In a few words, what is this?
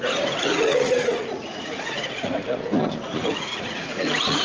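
R/C truck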